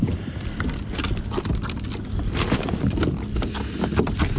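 Small fish flapping and slapping on a kayak's hard plastic deck while they are taken off a multi-hook rig: a run of irregular knocks and taps.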